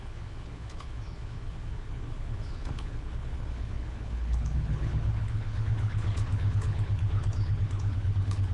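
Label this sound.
mouse and keyboard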